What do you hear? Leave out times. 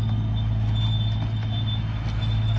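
Miniature railway train passing.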